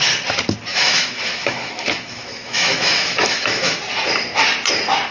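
Scattered light clicks and taps, about eight of them at irregular moments, over a faint room hiss.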